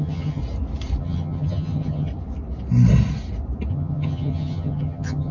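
A man chewing a mouthful of burger, with faint wet clicks of the mouth, over a steady low rumble. About two and a half seconds in comes a short hummed "mm", the loudest sound.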